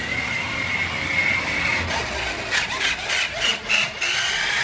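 Motorised toy dump truck's small electric motor and gears whining steadily, the pitch wavering as it drives, with a few short scraping rattles about three seconds in.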